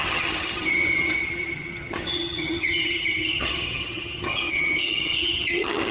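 Doubles badminton rally: rackets strike the shuttlecock about once a second, with shoes squeaking on the court mat between strokes.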